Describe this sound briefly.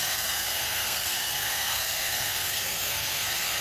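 POSEAG portable pet blow dryer with its brush head running, giving a steady airy hiss as it blows air into a wet dog's coat.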